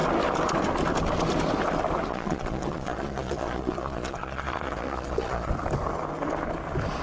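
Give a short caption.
Wind buffeting the handlebar-mounted microphone over the rumble of an e-bike's tyres on a dirt and gravel trail while riding.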